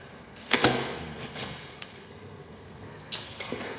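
Handling noise close to a phone's microphone: a loud knock and rustle just under a second in, then a sharp knock with a short scrape near the end, as things are moved around.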